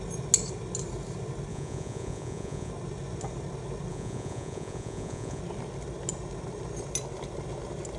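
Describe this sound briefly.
Metal spoon clinking against a glass jar of instant coffee (Nescafé) and a ceramic mug as the granules are scooped out, in scattered light clicks.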